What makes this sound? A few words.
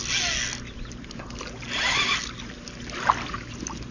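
fishing reel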